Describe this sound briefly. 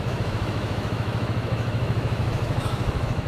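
A motor vehicle's engine idling steadily.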